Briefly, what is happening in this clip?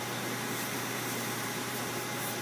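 Electric polishing machine running steadily, its 8-inch hard felt wheel charged with diamond paste and a stone carving held against it: an even motor whir with a low hum and a few thin steady tones.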